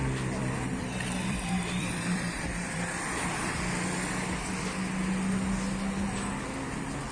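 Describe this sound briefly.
City street traffic.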